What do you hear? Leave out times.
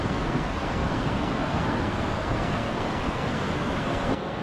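Steady rushing of a mountain stream's water over rocks, a dense even hiss.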